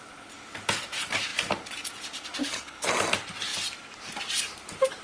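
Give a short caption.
A kitten scrambling down off a wire playpen.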